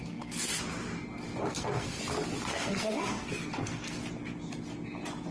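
Soft rustles and light taps of playing cards being handled and drawn from a hand at a wooden table, in short scattered bursts.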